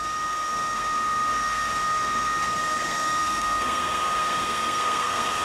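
Electric diamond core drill running steadily while boring into the natural-stone masonry of a bridge pier, a steady high whine over a hiss. The hiss grows a little louder about four seconds in.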